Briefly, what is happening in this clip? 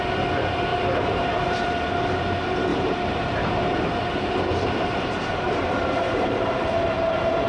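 Kaohsiung light-rail tram (CAF Urbos 3) under way, heard from inside.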